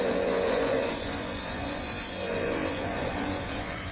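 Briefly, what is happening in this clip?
Electric grinding attachment running a small grinding wheel against the weld joint of a bimetal band saw blade: a steady, loud grinding noise over the motor's whine.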